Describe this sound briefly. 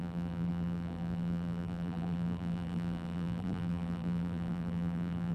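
John Deere 2066 combine harvester cutting and threshing a cereal crop, its engine and threshing gear running with a steady, even drone.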